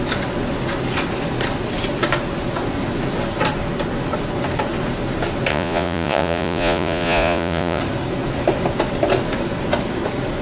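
Scattered clicks and light knocks from the plastic case of a Singer Graflex Study Mate II filmstrip viewer as it is gripped, pried at and turned over while being taken apart. The case is still stuck and not yet coming free. One sharper knock comes a little past halfway.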